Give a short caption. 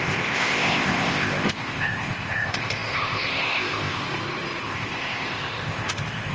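Steady road traffic passing, with a handful of sharp metal clinks from an aluminium pot lid and a serving ladle.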